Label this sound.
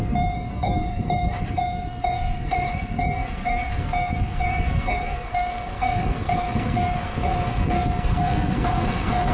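level crossing alarm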